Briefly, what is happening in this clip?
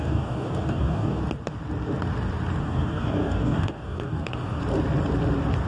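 Light rain falling, with irregular sharp taps of single drops striking the umbrella overhead, about eight of them scattered through.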